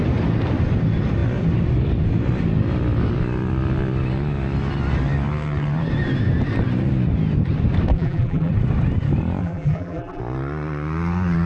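Motocross riding on a dirt track on a Stark Varg electric dirt bike: a steady rush of wind and track noise, with a motor's pitch rising and falling as the throttle opens and closes, most plainly near the end.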